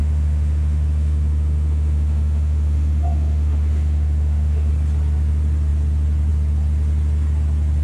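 A loud, steady low hum, like an engine running, that does not change, with faint voices underneath.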